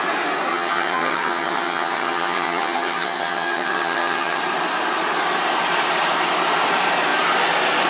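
Hair dryer working as a forge blower, running steadily and pushing air through a vacuum-cleaner hose into a coal fire in a brake-drum forge: an even rushing noise that grows slightly louder near the end.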